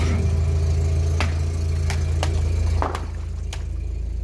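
Car engine idling with a steady low hum, which drops a little about three seconds in. Over it come about five sharp cracks and snaps of things giving way under the tyre.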